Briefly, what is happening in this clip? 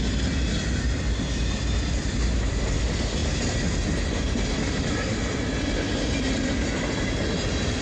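Freight cars of a CN freight train (covered hoppers, boxcars and a gondola) rolling past, a steady low rolling noise of steel wheels on rail.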